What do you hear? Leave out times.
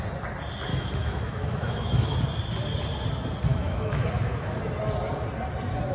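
Indoor volleyball rally in a large echoing gym: players' voices calling out, and the ball being struck.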